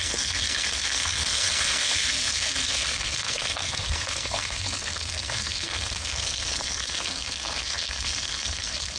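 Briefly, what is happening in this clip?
Fish frying in hot oil.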